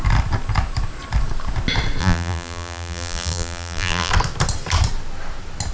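Typing on a computer keyboard: irregular key clicks, with a quick run of keystrokes about three and a half to four and a half seconds in.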